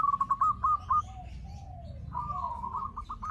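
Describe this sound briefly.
Zebra doves (perkutut) singing: phrases of rapid staccato cooing notes, repeated one after another with short pauses between them.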